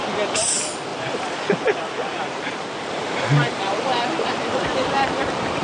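Shallow rocky river rushing steadily over stones, with a short high hiss just over half a second in.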